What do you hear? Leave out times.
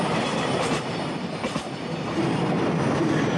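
Freight train of empty container flat wagons rolling downgrade past the listener, wheels clacking over the rail joints with a steady rumble. The sound carries on after the last wagon has gone.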